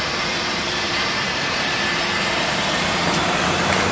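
Steady street traffic noise from vehicles on the road, with a low engine hum that grows a little louder near the end.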